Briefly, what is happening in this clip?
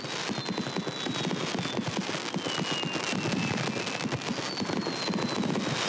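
Aerial fireworks bursting and crackling in a dense, continuous volley, with several long, thin whistles falling slowly in pitch.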